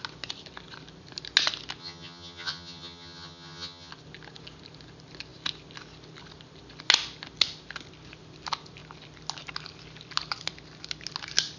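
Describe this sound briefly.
Pembroke Welsh Corgi chewing and biting a beef pizzle (bully) stick: irregular crunching bites and gnawing clicks.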